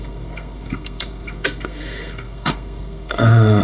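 A few short, sharp clicks, about three of them spread over a couple of seconds, from a cassette player's circuit board and plastic housing being handled. A man's voice starts near the end.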